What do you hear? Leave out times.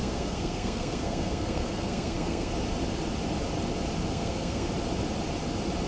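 Hurricane wind buffeting the microphone: a steady, low rumbling noise.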